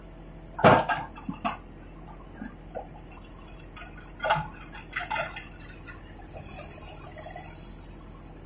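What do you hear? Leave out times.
Backhoe loader's bucket scraping and knocking against broken concrete and rubble.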